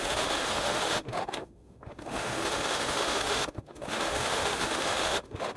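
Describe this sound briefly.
Juki DX7 sewing machine stitching a small zigzag around appliqué leaves.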